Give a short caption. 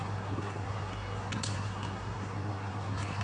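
Chopsticks clinking and tapping against a ceramic bowl and plate during a meal, in scattered light clicks.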